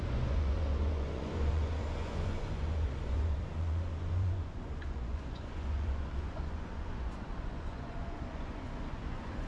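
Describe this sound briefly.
Street traffic.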